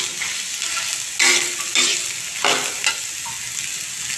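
Chopped onions sizzling in hot mustard oil in an iron kadhai, stirred with a steel spatula that scrapes and clinks against the pan several times. The sound drops out briefly near the end.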